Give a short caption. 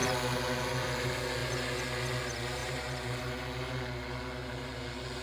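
The propellers of a multirotor agricultural spray drone run steadily as it hovers low, a continuous buzzing hum.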